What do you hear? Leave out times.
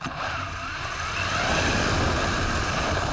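Onboard sound of a radio-controlled Lancia Delta rally car pulling away and gathering speed: motor and drivetrain noise with a low rumble from the chassis.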